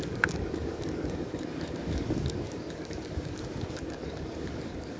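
Steady low rumble of wind on the microphone, with faint irregular clicking from a spinning reel being cranked to retrieve a lure.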